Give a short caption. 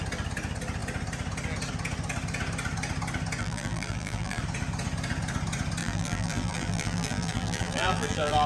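1922 Mack Model AB truck's four-cylinder gasoline engine idling steadily with an even, rapid firing pulse.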